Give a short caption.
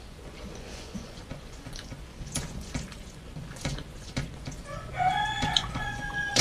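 Eating sounds close up: chewing, lip smacks and fingers mixing rice on a plate, heard as scattered small clicks and wet noises.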